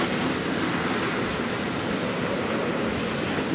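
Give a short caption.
Aerosol spray paint can hissing in repeated bursts of varying length as paint is sprayed onto a concrete wall, over a steady background noise.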